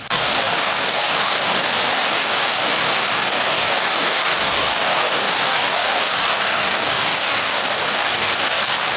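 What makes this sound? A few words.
rain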